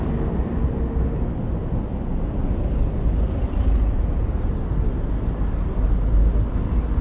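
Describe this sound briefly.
Wind buffeting a GoPro action camera's microphone on a moving bicycle, a steady low rumble over city street and traffic noise.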